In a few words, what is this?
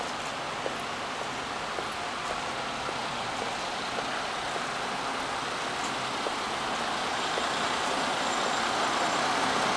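road traffic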